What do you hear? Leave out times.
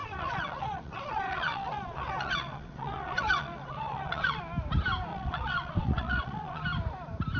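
A flock of great black-backed gulls calling continuously, many deep, falling calls overlapping one another.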